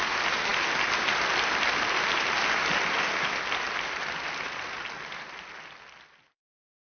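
Audience applauding, a dense steady clapping that thins a little and then cuts off suddenly about six seconds in.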